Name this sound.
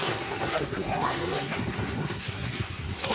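water splash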